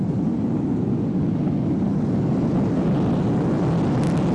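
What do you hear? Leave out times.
Panavia Tornado's two RB199 turbofans running at full reheat on the takeoff roll: a loud, steady jet roar.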